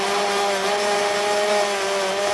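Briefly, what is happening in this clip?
Electric hand blender running steadily with a pitched motor whine, blending oat flakes and hot water into oat milk.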